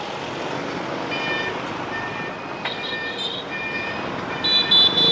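Dense street traffic of motorbikes and trucks passing close by, a steady engine and tyre noise. Several short horn beeps are heard from about one and a half seconds in.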